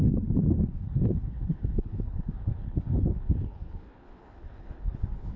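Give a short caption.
Loud, gusty wind buffeting the phone's microphone, with crunching footsteps on snow and rock under it.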